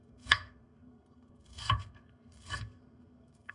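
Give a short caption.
Global stainless-steel knife chopping an onion on a bamboo cutting board.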